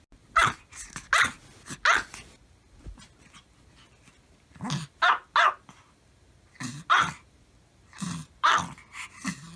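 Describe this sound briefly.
Maltese puppy barking.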